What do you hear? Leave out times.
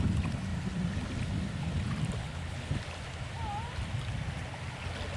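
Small waves washing over a sandy beach at the water's edge.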